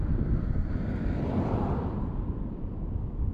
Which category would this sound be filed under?
Sound effects > Vehicles